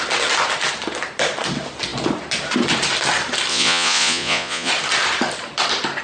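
Chewing and lip-smacking close to the microphone as a square of thin milk chocolate is eaten: a dense, irregular run of small wet mouth clicks and smacks.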